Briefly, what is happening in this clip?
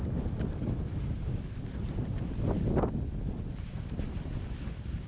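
Wind buffeting the camera microphone as a cross-country skier glides downhill on a snowy trail.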